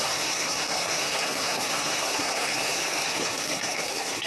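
Thick mango pickle simmering in a metal pot as a steady hiss, stirred with a wooden spoon, with a few light taps of the spoon against the pot near the end.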